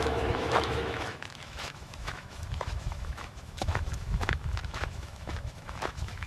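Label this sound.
footsteps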